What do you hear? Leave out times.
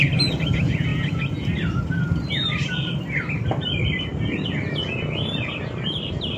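Oriental magpie-robin singing: a steady stream of varied chirps and whistles, broken by three louder bursts of rapid, high notes.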